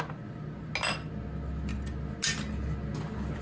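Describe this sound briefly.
Blacksmith's hand hammer striking red-hot mild steel flat bar on an anvil: about a dozen single blows at an uneven pace, each with a short metallic ring.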